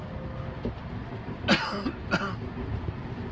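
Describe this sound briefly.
Electric commuter train running along the track: a steady rumble heard from inside the front car, behind the driver's cab.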